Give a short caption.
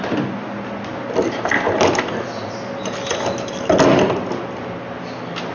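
Handling noise from a multimeter and its test leads being picked up and set up: scattered clicks, knocks and rattles.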